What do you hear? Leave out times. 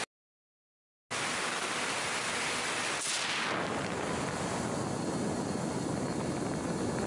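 Steady rush of wind and airflow over the onboard camera microphone of a Mini Talon fixed-wing FPV plane in flight.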